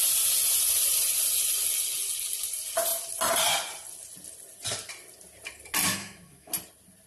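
Hot tempering oil with mustard seeds, dried red chillies and cumin poured into dal in an aluminium pressure cooker: a loud sizzle that starts suddenly and fades over about three seconds. Then a few metal clanks and knocks of pan and pressure-cooker lid, the loudest about six seconds in.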